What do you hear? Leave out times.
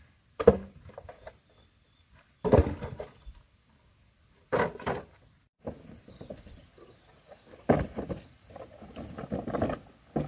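Insects droning steadily in the background.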